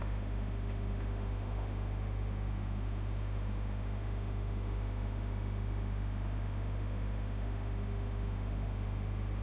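Steady low electric hum, with a buzz of even overtones, from an industrial sewing machine's motor running while a seam is stitched.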